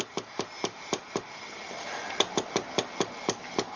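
Rotary channel selector knob on a Cobra 148 GTL CB radio clicking through its detents, about fourteen clicks. The clicks come in a quick run, pause for about a second, then come in another run, each click one channel step.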